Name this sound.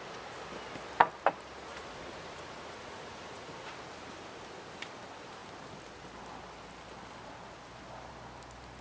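campfire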